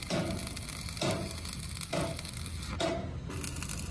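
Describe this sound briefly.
Hand hammer striking steel plate.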